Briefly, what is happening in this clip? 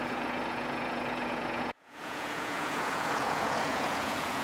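Engines of parked fire engines idling steadily, heard across several short clips joined by abrupt cuts.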